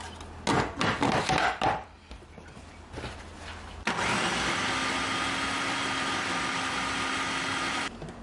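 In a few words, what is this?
food processor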